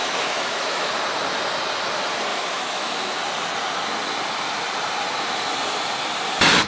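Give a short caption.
Dyson hair dryer with a diffuser attachment blowing steadily on a wig's freshly tinted lace.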